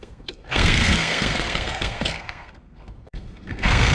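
Electric reciprocating saw with a short metal-cutting blade cutting through the thick rubber sidewall of a large tire. It starts up loudly about a second in, dies away near three seconds, and starts cutting again just before the end.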